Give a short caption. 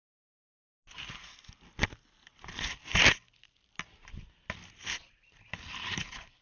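A Sri Lankan elephant handling a camera trap at close range: irregular scraping, rubbing and knocking of the camera housing, with crackling sounds.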